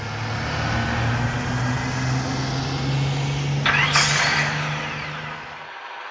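Truck engine running steadily, with a short hiss of air about four seconds in as the ramp drops. The engine cuts off about a second before the end.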